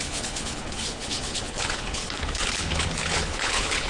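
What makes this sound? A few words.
plastic bag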